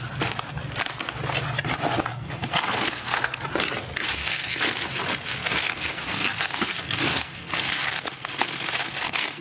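Cardboard parcel being pulled open, then plastic bubble wrap crinkling and rustling as it is handled by hand: a dense run of crackles and small clicks.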